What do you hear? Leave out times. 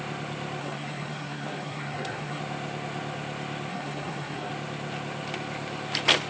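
1998 Chevy Tracker's 1.6-litre four-cylinder engine idling steadily.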